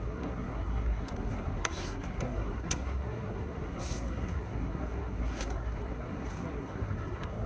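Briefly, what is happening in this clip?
Steady low rumble of car noise heard from inside the cabin.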